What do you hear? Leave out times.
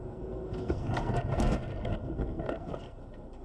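Car in motion as picked up by a dashcam: steady engine and road noise with a faint hum.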